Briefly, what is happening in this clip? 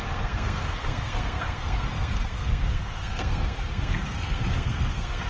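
Wind buffeting an action camera's microphone as a road bike races along: a steady, loud low rumble over a broad rushing hiss.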